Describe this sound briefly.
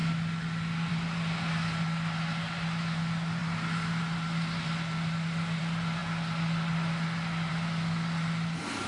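Combine harvester running while it cuts and unloads wheat: a loud, steady machinery hum of constant pitch under a wash of threshing noise.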